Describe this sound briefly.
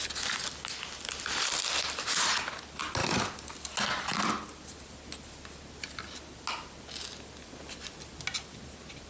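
Utility-knife blade scraping thin curls off a hard, dry bar of soap: crisp, crunchy crackling strokes in quick runs.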